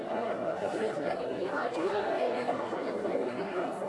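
Indistinct chatter of several people talking at once in a busy hall, with no single clear voice.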